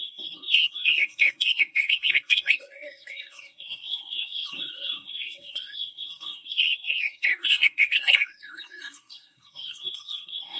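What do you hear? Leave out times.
Caged red-billed leiothrix singing as a trap decoy, in repeated phrases of fast warbling and high trills.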